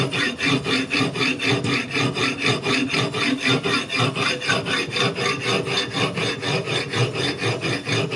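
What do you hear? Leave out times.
A whetstone on a guided-rod sharpening system rasping along a chef's knife edge in quick, even back-and-forth strokes, a steady gritty grinding of stone on steel.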